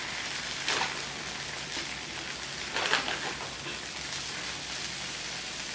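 Consommé-dipped tortillas frying on a flat-top griddle, with a steady fine crackling sizzle. Two brief louder noises break in about one and three seconds in, the second the louder.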